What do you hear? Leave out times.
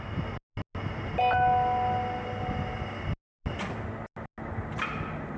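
A 1967 Niigata 2UMA milling machine runs with a steady hum. Its levers and handles are worked by hand, giving repeated sharp metallic clicks and clunks, several of them with a brief ring. The sound drops out briefly a few times.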